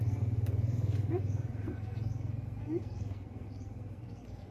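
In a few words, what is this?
bird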